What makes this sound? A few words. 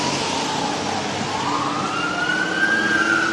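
police siren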